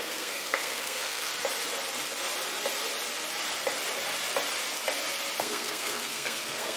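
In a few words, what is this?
frying paste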